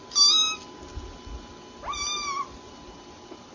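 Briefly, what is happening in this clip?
A cat meowing over and over.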